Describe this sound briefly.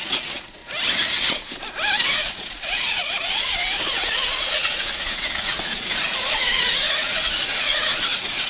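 High-pitched whine of a radio-controlled rock crawler's electric motor and gearbox as it drives over rock and dry leaves.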